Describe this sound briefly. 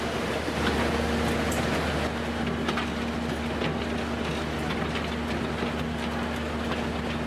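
Diesel shunting locomotive's engine running steadily under load as it hauls a brake van, over the rumble of wheels on the rails.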